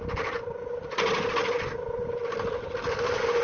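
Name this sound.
wood lathe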